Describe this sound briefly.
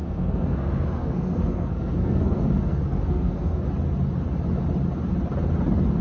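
Navy Seahawk helicopter hovering low overhead.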